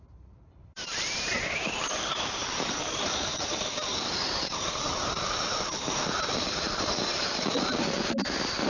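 Angle grinder with a continuous-rim disc starting up about half a second in and cutting through a water-heater anode rod: a loud, steady grinding whine with high ringing tones that stops just before the end.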